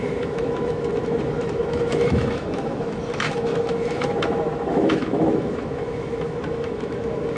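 Amtrak Coast Starlight passenger train running at speed, heard from inside the car: a steady hum over a rumble, with a few sharp clicks and knocks.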